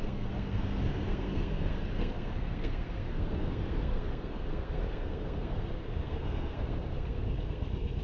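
Harley-Davidson Sportster 1200's air-cooled V-twin running as the motorcycle slows from about 40 mph toward a stop, with wind noise on the microphone.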